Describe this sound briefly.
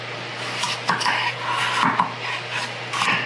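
Chef's knife slicing potatoes on a wooden cutting board.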